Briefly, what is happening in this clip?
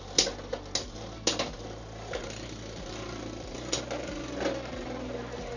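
Two Beyblade X tops, Shark Edge and Night Shield, spinning in the plastic stadium with a steady whir. Sharp clacks come as they collide.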